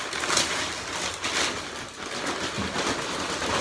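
Multipurpose compost poured from a plastic sack into a raised bed: a steady rustle and slither of loose compost and crinkling plastic, with a few louder scrapes along the way.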